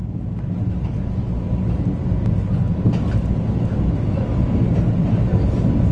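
A train running on its rails: a steady low rumble that fades in at the start, with a few scattered clicks.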